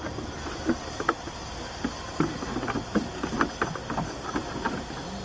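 Low wind rumble on a muffled, makeshift-windproofed microphone, with scattered light taps and knocks throughout.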